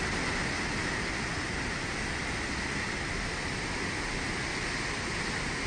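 Floodwater rushing through the open gates of a river barrage: a steady, unbroken rush of churning water.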